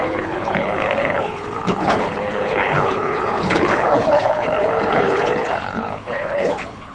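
Steller sea lions calling over one another: a continuous chorus of overlapping calls that eases off near the end.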